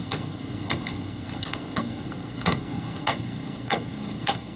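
A small Phillips screwdriver turning a screw back into a laptop's bottom cover, giving a string of sharp, separate clicks roughly every half second.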